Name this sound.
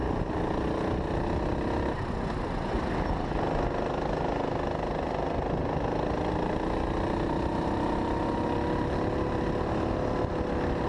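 go-kart engine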